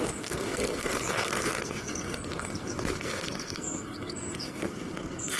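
Small birds giving high, thin chirps and quick trills over faint outdoor hiss, with soft knocks and rustles as camping gear is handled. There is one sharp click about two and a half seconds in.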